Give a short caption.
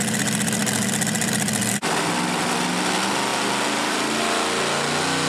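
Supercharged engines of super modified two-wheel-drive pulling trucks running hard at full throttle under the load of the pulling sled.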